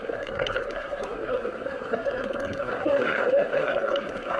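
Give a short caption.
Muffled underwater sound heard through a submerged camera: water sloshing and bubbling, with a steady hum underneath and a few faint clicks.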